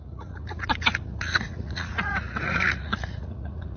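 A donkey nibbling and mouthing at a car window, its lips and teeth making an irregular run of small clicks and scrapes over a low steady hum.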